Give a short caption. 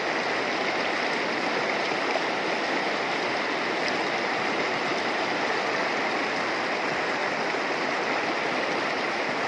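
Shallow mountain river rushing steadily over stones and gravel.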